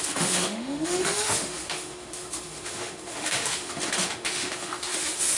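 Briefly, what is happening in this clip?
Gift bag and its wrapping rustling and crinkling in short, irregular crackles as items are taken out of it by hand.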